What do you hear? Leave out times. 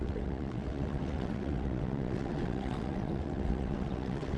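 Ocean surf washing steadily onto the beach, mixed with wind rumbling on the microphone.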